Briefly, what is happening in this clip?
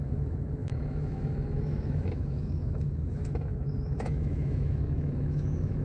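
Car interior road noise with the windows open: a steady low rumble of engine, tyres and rushing air while driving.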